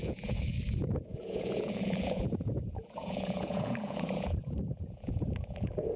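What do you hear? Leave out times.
Muffled underwater rushing and gurgling picked up by a camera in a waterproof housing as it moves through shallow water, with irregular knocks and thumps against the housing.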